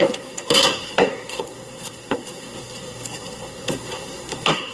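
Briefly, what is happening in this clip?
Flat screwdriver tip scraping and clicking against the metal spring retaining clip on a gas trunk strut's ball-socket end as the clip is pried out.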